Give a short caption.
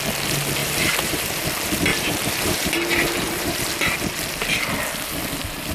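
Meat and vegetables frying in oil in a wide black wok, a steady sizzle with scattered clicks of pieces dropping in and being stirred.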